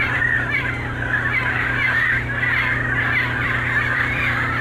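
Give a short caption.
Night-time rainforest chorus: a dense, steady chatter of many small calling creatures over a steady low hum.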